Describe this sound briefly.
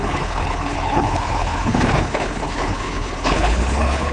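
Side-loading garbage truck collecting wheelie bins: the diesel engine runs steadily while the hydraulic arm lifts and tips bins, with several clunks and bangs as bins are emptied.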